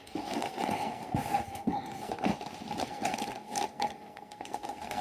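Plastic packaging wrap crinkling and rustling as hands handle and pull at it around a packed bag, with irregular crackles and small clicks.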